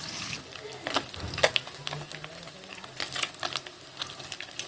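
Small fish frying in hot oil in a karahi over a wood fire. A steady sizzle drops off sharply about half a second in, then goes on quieter with scattered crackles and pops.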